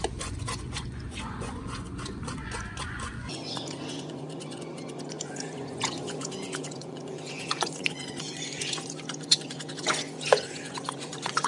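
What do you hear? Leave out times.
Water dripping and splashing, with many small clicks and knocks.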